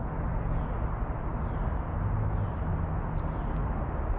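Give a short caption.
Steady outdoor background noise with a low hum, and faint short bird chirps.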